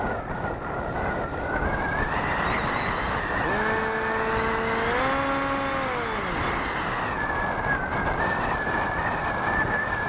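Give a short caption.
Rushing airflow and a steady high whistle, picked up by a small camera mounted on an RC model plane in flight.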